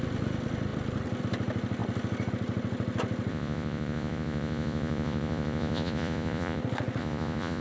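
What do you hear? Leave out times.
1972 Sears Suburban SS15 garden tractor engine running steadily at low revs under load, pulling a water-filled 920 lb steel lawn roller.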